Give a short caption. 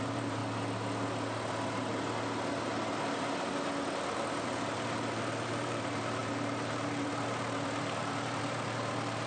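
1943 Allis-Chalmers Model U tractor's four-cylinder engine running steadily.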